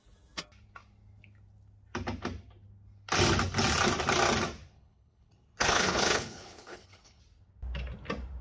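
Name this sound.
impact wrench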